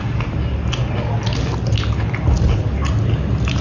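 Biting and chewing crispy breaded fried chicken wings: scattered crisp crunches, the loudest about two and a half seconds in, over a steady low hum.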